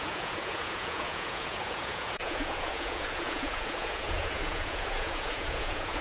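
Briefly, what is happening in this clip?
A stream flowing steadily, an even rushing of water.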